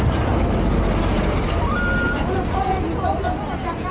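A motor vehicle's engine running close by on a city street: a steady low rumble, with a brief steady high tone about halfway through.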